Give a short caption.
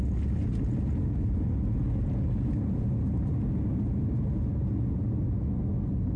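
Boeing 787-9 cabin noise at a window seat during landing: a steady low rumble of engines and airflow.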